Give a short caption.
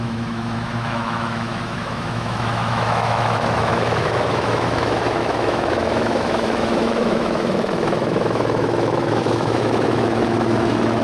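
Twin-turbine Sikorsky S-76 air-ambulance helicopter lifting off and climbing away, its rotor and turbine sound with a steady whine.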